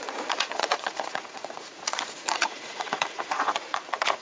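Hands handling a hard plastic toy jet: irregular clicks and taps as plastic parts are pressed and fitted together.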